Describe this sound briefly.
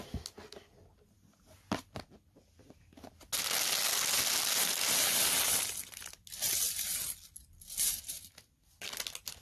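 A plastic bag of Lego bricks is torn open and crinkled in several bursts, and loose plastic pieces clatter and click as they are poured out and sorted by hand.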